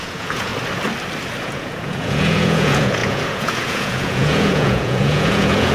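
Toyota pickup truck's engine working under load, its pitch rising and falling again and again from about two seconds in as it hauls a boat on its trailer up a snowy ramp, over wind noise.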